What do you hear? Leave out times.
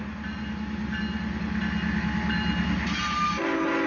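Model railroad freight cars rolling past on the track: a steady rumble and hum of the wheels running over the rails.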